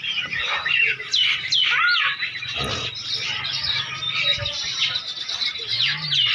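Several small birds chirping and calling, a mix of quick repeated chirps and short sweeping whistles that overlap.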